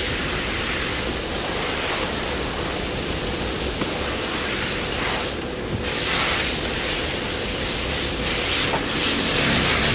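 Steady rushing hiss of workshop background noise.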